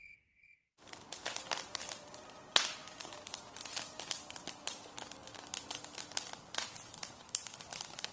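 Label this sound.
campfire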